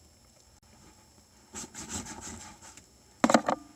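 Handling noise of a package being held, picked up by phones inside the package: faint rubbing and scratching, then a brief cluster of louder knocks and rustles about three and a half seconds in.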